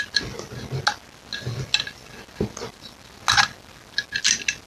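Scattered light clicks and taps from a small novelty safe-shaped pencil sharpener being handled and its handle twisted, with a few louder clicks from about three and a half seconds in.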